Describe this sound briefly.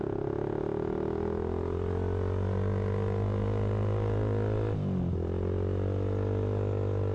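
Suzuki Satria FU motorcycle's 150 cc single-cylinder four-stroke engine pulling hard under throttle, its pitch climbing in each gear and dropping sharply at each of several upshifts.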